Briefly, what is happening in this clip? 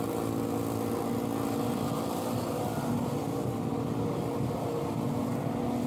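Engine of a 36-inch Bunton walk-behind mower running steadily at a constant speed while the mower cuts tall grass.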